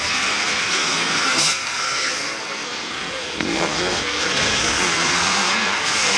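Several motocross motorcycles racing on a dirt track, their engines revving with rising and falling pitch. The engine notes overlap. The sound eases a little in the middle, then rises again as more bikes come up and accelerate.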